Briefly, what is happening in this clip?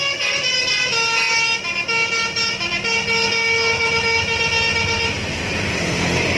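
Bus telolet horn, a multi-tone air horn, sounding a tune of changing notes.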